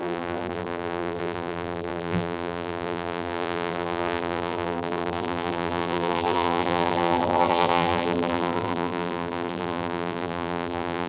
Soundscapes > Other
An evening recording from a semi-open window perspective.